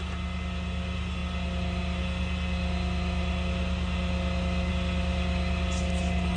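Tow truck engine running steadily, a low hum that grows slowly louder, with a few light clinks of tow chain.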